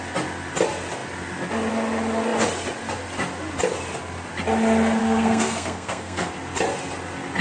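Automatic vertical powder packing machine running through its bagging cycle, over a steady low hum. About every three seconds a motor tone lasts about a second, followed by a sharp clack.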